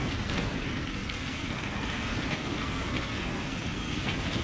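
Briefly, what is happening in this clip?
Steady wind buffeting a bike-mounted action camera's microphone while a mountain bike rolls along a gravel dirt road, with the low rumble of the tyres on the gravel.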